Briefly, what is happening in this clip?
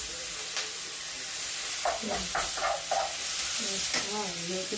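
Onions and mushrooms sizzling in a frying pan as they are stirred.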